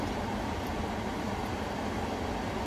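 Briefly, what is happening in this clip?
Steady low rumble that holds the same level throughout, with no distinct knocks or changes.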